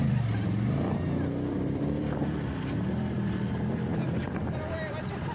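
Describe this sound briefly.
Trophy truck's V8 engine racing past.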